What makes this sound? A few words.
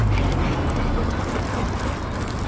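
dog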